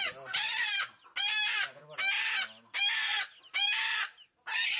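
Adult chicken calling loudly and harshly in a steady series, a half-second call about every three-quarters of a second, some seven calls in all.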